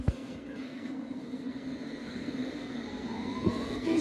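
London Underground S Stock train pulling away, its electric traction motors giving a rising whine from about three seconds in over a steady hum. Two short knocks, one near the start and one near the end.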